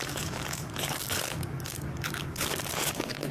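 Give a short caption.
Plastic snack packets crinkling as they are picked up and handled, in separate bursts with short quiet gaps.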